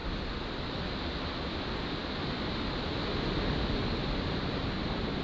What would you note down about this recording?
Standing next to a large rock cave, Sound of the waves